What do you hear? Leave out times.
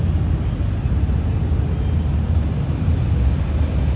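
A low engine rumble that grows steadily louder as it approaches.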